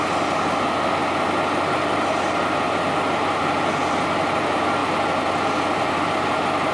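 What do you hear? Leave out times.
KiHa 47 diesel railcar's engine idling steadily while the train stands at the platform.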